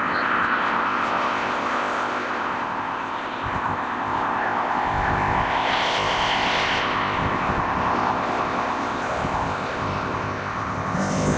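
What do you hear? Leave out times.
Airbus A350-900's Rolls-Royce Trent XWB engines at takeoff thrust during the takeoff roll: a steady rush of jet noise.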